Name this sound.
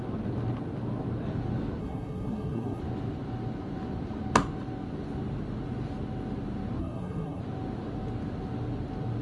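chainsaw parts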